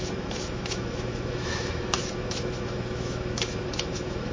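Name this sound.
computer keyboard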